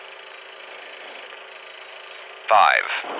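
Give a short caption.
Dodge Neon SRT-4's turbocharged four-cylinder idling faintly at the stage start, heard thinly through the in-car intercom.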